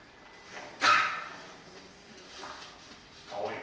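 A man blowing his nose hard into a tissue: one sudden loud honk about a second in that fades quickly.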